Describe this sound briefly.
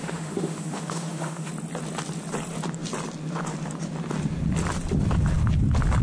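Footsteps crunching on a gravel path in a run of short, irregular steps.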